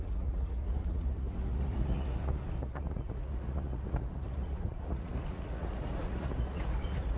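Empty MAN tractor unit and trailer driving on a rough dirt road: a steady low engine drone under constant rattling and knocking from the trailer sides, wheels and leaf springs. The engine note settles to a steady hum from about one and a half seconds in.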